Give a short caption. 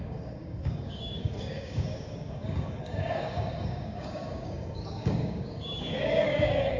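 Indoor volleyball play in a large echoing hall: players talking and calling out to one another.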